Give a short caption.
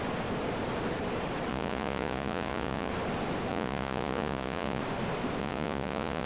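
Whitewater rapids rushing steadily.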